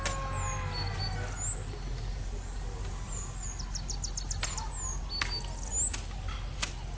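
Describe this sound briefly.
Rural outdoor ambience fading in from silence: birds chirping again and again over a steady low rumble, with scattered sharp clicks.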